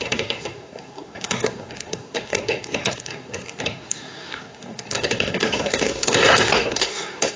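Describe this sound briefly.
A lockpick and tension tool bent from a hairclip working the pins inside a brass padlock: irregular small metallic clicks and scrapes.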